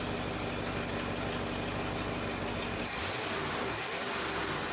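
1968 Ford F-250's worn 360 V8 idling steadily while more fuel is fed on the carburettor's idle circuit. About three seconds in its note changes and a few short hissing bursts come in.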